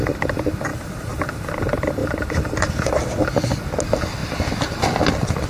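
Irregular light clicks and rustling over a low rumble, with no steady engine rhythm: handling noise from a handheld camera being moved about.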